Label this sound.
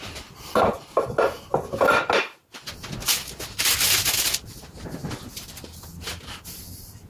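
wood strips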